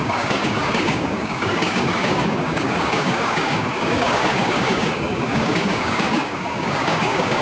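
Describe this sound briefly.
Railway cars rolling directly overhead, heard from between the rails: loud wheel-and-rail noise with repeated clacks as the wheels pass.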